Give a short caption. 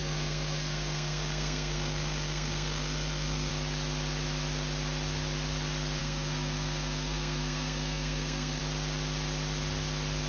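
Steady electrical hum with several overtones over a constant hiss, unchanging throughout: the noise floor of the recording or sound system during a pause.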